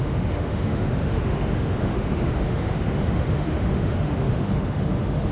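Steady rushing noise of floodwater pouring through a breached dam, with no break or change.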